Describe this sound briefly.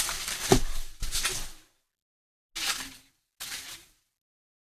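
A cardboard shipping box being opened and handled, with bubble wrap rustling and crinkling as it is pulled out. The sounds come in irregular bursts of scraping and rustling.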